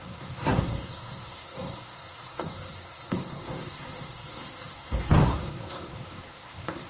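A few scattered knocks and thuds of kitchen cupboard doors and things being handled, the loudest a sharp bang about five seconds in.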